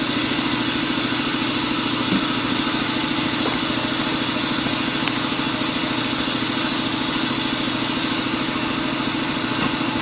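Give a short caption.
Compressed air hissing steadily as it flows through the Willys F-head engine block's cooling passages and escapes at its joints during a pressure test, over a steady low hum.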